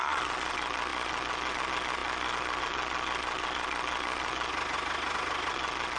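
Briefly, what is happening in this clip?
Tractor engine running steadily.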